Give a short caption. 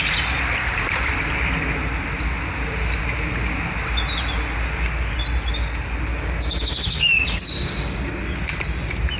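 Small birds singing and chirping in short scattered phrases over a steady low outdoor rumble, with a couple of faint clicks.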